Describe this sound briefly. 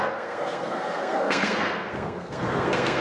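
Skateboard wheels rolling over a concrete floor and ramp, with several hard thuds of the board hitting down.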